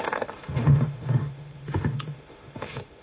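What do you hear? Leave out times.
Handling noises on a tabletop: irregular light clicks and knocks of plastic spray bottles and a small cardboard product box being moved and picked up.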